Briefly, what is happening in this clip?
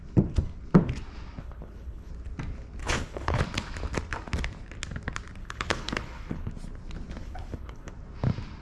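Clear paint protection film being handled and stretched over the wet front edge of a hood with a plastic squeegee: irregular crinkles, clicks and taps of the film.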